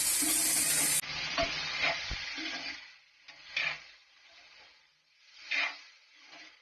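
Scramberries sizzling in hot oil while a metal spoon stirs them. The sizzle drops suddenly about a second in and dies away by about three seconds, and a few separate stirring scrapes follow.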